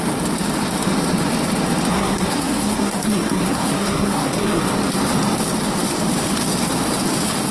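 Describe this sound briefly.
Chicken pieces and a vegetable kebab sizzling on the grates of a gas grill, a steady hiss throughout.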